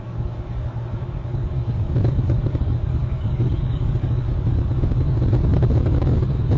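A low steady rumble that grows louder about two seconds in.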